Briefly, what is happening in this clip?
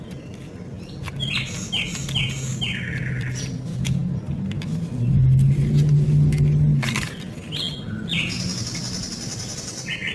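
Stiff printed-cardboard 3D puzzle pieces being handled and slotted together: scattered sharp clicks and snaps, with short high squeaky scrapes as the tabs rub into their slots.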